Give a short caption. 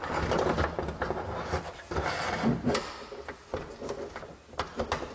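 Stereo head unit being pushed and slid into its metal mounting sleeve in a tractor cab's roof panel: scraping and rubbing with a run of sharp clicks and knocks.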